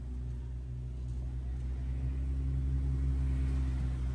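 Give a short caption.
Off-road Jeep's engine running steadily at low revs as it crawls up a rock obstacle, slowly growing louder.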